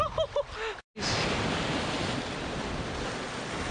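Ocean surf washing and breaking over a shoreline of rounded boulders, a steady rushing wash with wind buffeting the microphone. A brief dropout to silence comes about a second in.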